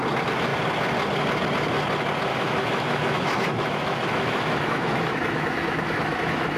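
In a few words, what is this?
engine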